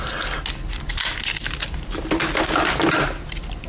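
Stiff plastic blister packaging crackling and snapping as it is cut and pried open with scissors: a dense run of quick crackles and clicks.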